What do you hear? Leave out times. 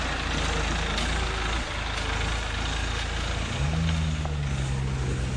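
Massey Ferguson 241 DI tractor's three-cylinder diesel engine running as it drives.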